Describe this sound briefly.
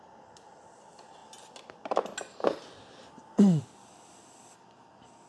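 A clear plastic storage box being lifted and moved on a wooden workbench: a cluster of clicks and rattles.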